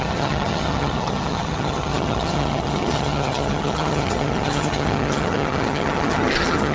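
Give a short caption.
A diesel-hauled passenger train approaching: a steady low engine drone that grows gradually louder.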